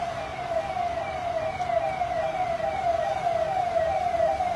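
Emergency vehicle siren sounding a fast repeating wail, each note sliding down in pitch, a little over two a second.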